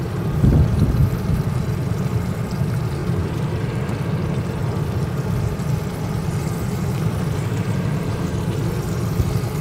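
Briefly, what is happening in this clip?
Chicken breast pieces frying gently in vegetable oil in a stainless-steel skillet over low heat: a faint, steady sizzle.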